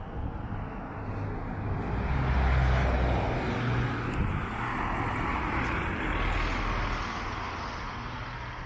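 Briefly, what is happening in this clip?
Road traffic passing close by.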